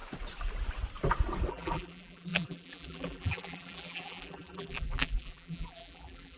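Handling noise and knocks in a small boat as a baitcasting rod is cast and worked, with muffled thumps and two sharp clicks.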